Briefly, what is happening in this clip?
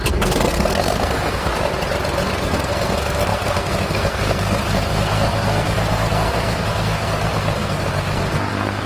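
Cessna 185's propeller-driven piston engine catching just after starting and settling into a steady idle.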